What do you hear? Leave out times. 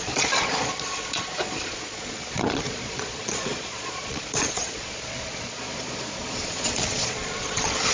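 Hands handling a padded leather-look carrying bag: scattered rustles and light knocks.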